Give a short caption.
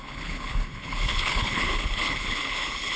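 Wind buffeting the microphone of an action camera carried by a snowboarder riding downhill, mixed with the hiss and scrape of the board on packed snow. It swells and fades as the rider speeds up, slows and turns.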